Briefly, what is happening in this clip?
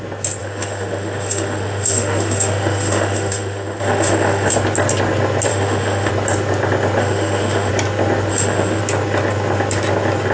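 Metal lathe running with brass bar stock spinning in the chuck: a steady motor hum with scattered light ticks and a few sharp knocks.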